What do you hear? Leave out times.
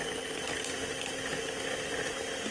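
Small electric food processor running steadily while its blade minces garlic cloves and rosemary, a constant motor whine with a few light ticks.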